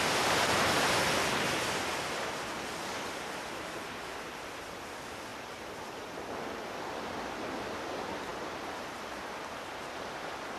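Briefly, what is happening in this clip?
Ocean surf washing steadily.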